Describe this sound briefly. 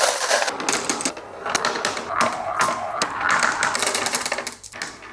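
Steel marbles clicking and clattering against each other and the 3D-printed plastic ramps as they are loaded onto the ramps by hand.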